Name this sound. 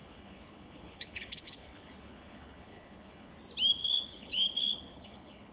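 songbird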